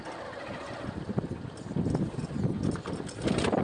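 Motorcycle engine running while riding over a rough dirt trail, with irregular rumble and a few sharp knocks from the bumps.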